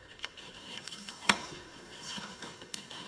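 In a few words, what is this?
mower wheel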